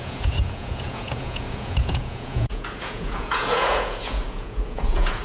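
A wooden ladder being handled on a wooden floor: a scrape about three and a half seconds in and a few knocks near the end. Before that, a steady hiss with a few low thumps.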